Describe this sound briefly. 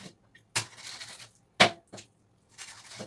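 A large knife chopping milkfish on a wooden log block: many irregular sharp knocks of the blade striking the wood, some louder than others.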